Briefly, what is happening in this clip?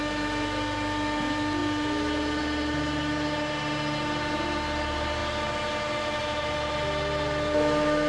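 6090 CNC router running: the spindle whines steadily as a round-nosed bit cuts grooves into a pine panel.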